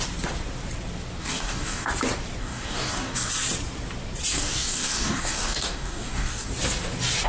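Paper and cardstock being handled: scattered light rustles and small taps, with a brief sharper sound about two seconds in.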